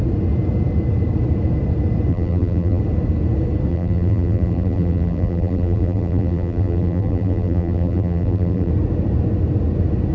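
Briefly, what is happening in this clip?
Steady cabin noise of an Airbus A321 in flight: the drone of its CFM56 turbofans and the rush of air along the fuselage.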